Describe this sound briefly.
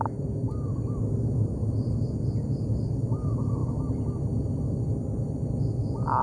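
Zebra doves (perkutut) calling back and forth.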